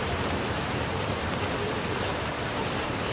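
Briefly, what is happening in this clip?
Steady rain falling, a constant even hiss.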